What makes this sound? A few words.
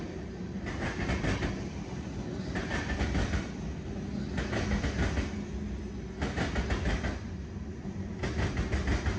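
freight train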